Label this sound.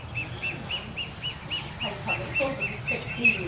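chirping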